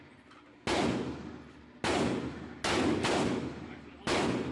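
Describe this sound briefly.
Gunshots at an indoor shooting range.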